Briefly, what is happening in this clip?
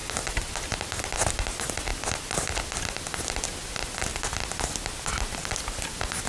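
Long acrylic fingernails tapping and scratching quickly on the paper cover of a gold leaf booklet held close to the microphone.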